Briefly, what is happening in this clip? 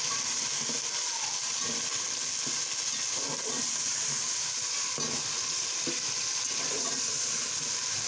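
Potatoes and boiled beef chunks sizzling steadily as they fry in oil in an aluminium pot, stirred with a metal slotted spatula that scrapes and knocks lightly against the pot now and then.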